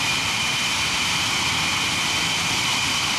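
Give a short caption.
English Electric Lightning's twin Rolls-Royce Avon turbojets running at a steady idle: a loud, unchanging high whine over a rushing roar.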